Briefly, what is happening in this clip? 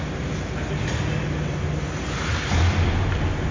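Ice hockey play heard from rinkside: skate blades scraping the ice and sticks and puck clattering over a steady low hum.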